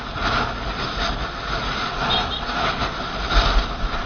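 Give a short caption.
Wind and road noise picked up by a camera mounted on a moving bicycle riding beside traffic, with a steady high whine under the rushing noise and occasional bumps.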